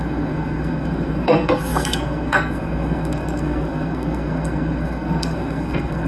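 Chopsticks clinking against a ceramic bowl and dishes, a quick cluster of sharp clicks about one and a half to two and a half seconds in, the first the loudest. Then only faint small ticks as the noodles are lifted and stirred, over a steady low hum.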